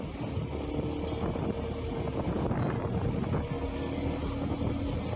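Motorcycle engine running at a steady pitch as the bike rides uphill, mixed with wind noise on the microphone.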